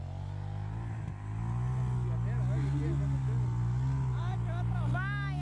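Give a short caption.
Small motorcycle engine revving up and down over and over while the bike is bogged in mud, the rear wheel spinning without grip.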